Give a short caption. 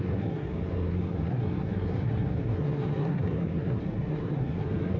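Steady roar of an Embraer 190's GE CF34-10E turbofan engines and rushing air during climb-out, heard inside the cabin beside the wing.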